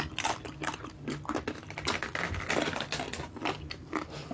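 Crispy roast-pig (lechon) skin being bitten and chewed close to the microphone: a rapid, irregular crackling crunch.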